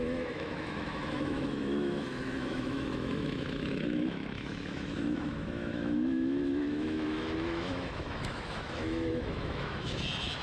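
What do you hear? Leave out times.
2018 KTM 300 TPI's fuel-injected single-cylinder two-stroke engine being ridden hard, its pitch climbing and dropping again and again as the throttle is opened and shut.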